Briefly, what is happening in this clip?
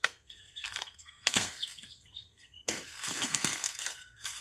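Dry corn husks and leaves rustling and crackling in irregular bursts as ears of corn are husked by hand among dried stalks.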